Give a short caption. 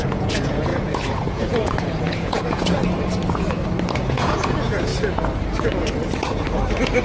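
Tennis rally.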